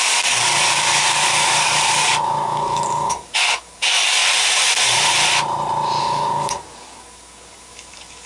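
Airbrush spraying paint: a steady hiss of air with a hum under it. It runs in two spells of about four and three seconds with a brief break between them, and stops about six and a half seconds in.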